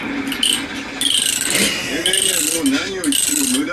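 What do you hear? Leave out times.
Teeth of a hand-held comb being scraped and plucked next to cats, a dense scratchy ticking.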